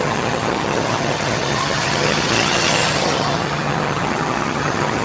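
Street traffic noise: cars running in slow town traffic, with a vehicle passing close that swells a little past halfway and fades again.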